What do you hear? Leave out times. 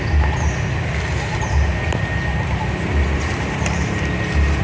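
Outdoor ambience: faint scattered chirps, a thin steady high tone and a low rumble that comes and goes.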